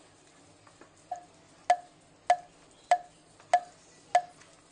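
A porcelain mixing bowl knocking rhythmically as chicken pieces are kneaded in batter by hand. There are about seven short, ringing knocks, evenly spaced a little under two a second, starting about a second in.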